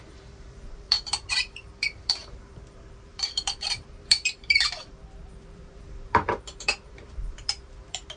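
A metal teaspoon clinking and scraping against a small glass jar of seasoning as it is scooped out: irregular clusters of sharp, ringing clicks, over a faint steady hum.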